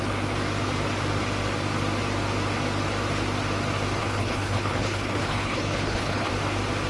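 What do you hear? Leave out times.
Aquarium air pump or filter running: a steady low hum over a constant hiss.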